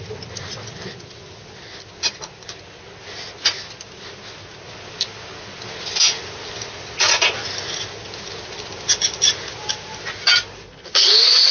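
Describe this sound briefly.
Light clicks and clinks of small metal parts being handled.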